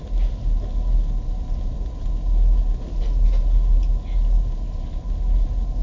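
Steady low rumble of background room noise with a faint, thin steady whine above it.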